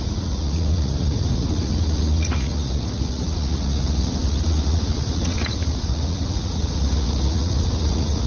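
Steady outdoor background noise, a low rumble with a high hiss, broken by a few faint clicks about three seconds apart.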